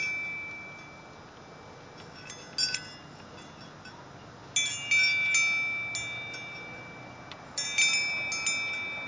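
Wind chimes ringing in irregular clusters of high metallic notes, each cluster fading away slowly, with the busiest, loudest jangle about two-thirds of the way through.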